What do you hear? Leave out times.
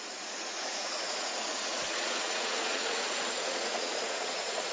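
Coal-fired Gauge 3 live steam model locomotive running with its coaches on garden track: a steady steam hiss and running noise on the rails.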